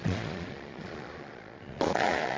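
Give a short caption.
A squash ball struck by rackets and slamming off the court walls and wooden floor during a rally.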